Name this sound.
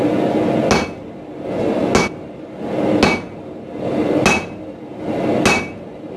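hammer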